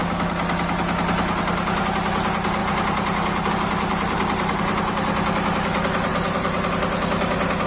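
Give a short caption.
Yanmar diesel engine of a welding generator running steadily with an even diesel clatter, having just restarted after air was bled from its fuel system.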